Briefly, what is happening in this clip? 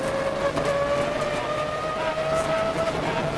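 Subaru Impreza 555 Group A rally car's turbocharged flat-four engine heard from inside the cabin, pulling hard under load.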